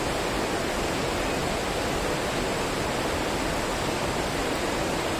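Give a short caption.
Steady, even rushing outdoor noise with no distinct calls or knocks, and a faint high steady tone above it.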